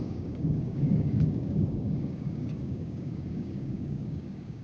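Thunder rumbling in a thunderstorm, swelling about a second in and dying away toward the end.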